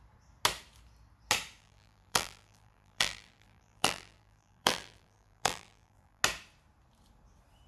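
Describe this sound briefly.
Kukri blade chopping into a dry, dead hardwood stump with light wrist-flick strikes.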